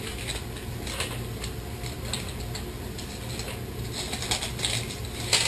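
Irregular small clicks and crinkles of a plastic package being opened by hand to get fingerboard wheels out, over a steady low hum.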